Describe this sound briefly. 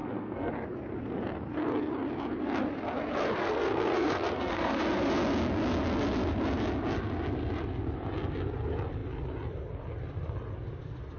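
F-35A Lightning II's single Pratt & Whitney F135 afterburning turbofan in afterburner, loud and crackling as the fighter flies its demo.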